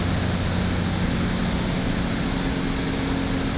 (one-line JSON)
{"title": "Yuli Station, Yuli Township - At the station", "date": "2014-10-09 18:22:00", "description": "At the station, From the station hall, Walked into the station platform, Then go into the car", "latitude": "23.33", "longitude": "121.31", "altitude": "137", "timezone": "Asia/Taipei"}